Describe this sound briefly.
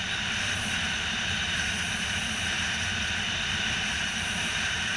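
Loud, steady wind noise from the airflow rushing over a body-mounted camera during a wingsuit flight at full speed.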